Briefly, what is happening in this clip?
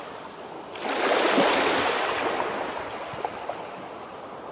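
Sea surf.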